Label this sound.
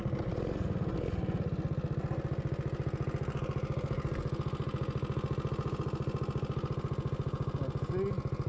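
mini bike engine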